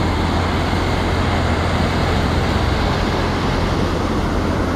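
Steady rushing of water pouring over a low river weir, with a deep rumble underneath.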